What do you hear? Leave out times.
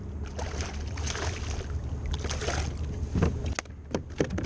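Water splashing as a speckled trout thrashes at the surface and is brought into a plastic kayak.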